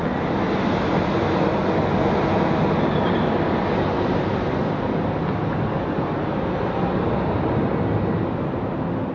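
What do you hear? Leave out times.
Boeing 737 jet engines running as the airliner rolls down the runway.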